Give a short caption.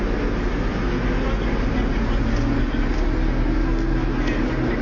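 A tug's engine running steadily under the bow, its note slowly rising and falling as the throttle is worked.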